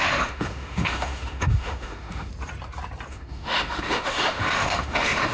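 Steel floor jack being handled on a concrete floor: a short ratcheting rattle at the start, then scattered clicks and knocks.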